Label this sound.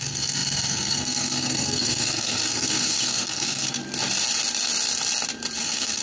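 welding arc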